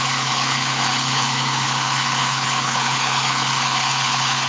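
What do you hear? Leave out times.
Countertop jug blender running steadily at speed, puréeing cooked vegetables and stock into a thick soup.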